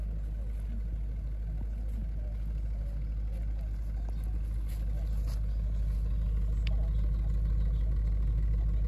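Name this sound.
car engine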